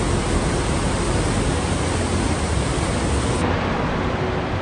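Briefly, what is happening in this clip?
A waterfall's steady rush of falling water, a thick, even noise across all pitches.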